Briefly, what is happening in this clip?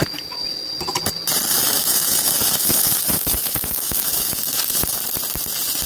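Stick (arc) welding a rebar corner joint with a 2.5 mm rod at about 75 amps: the arc crackles and sizzles in several runs, with short breaks between them. A steady low hum and a few knocks come before the welding starts.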